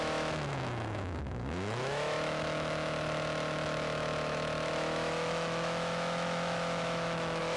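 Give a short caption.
Honda CB650 inline-four engine revved through an aftermarket exhaust: one rise and fall.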